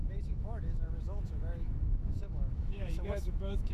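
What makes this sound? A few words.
wind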